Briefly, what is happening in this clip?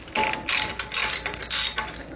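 Hand ratchet clicking in several short bursts while backing out a small 10 mm bolt.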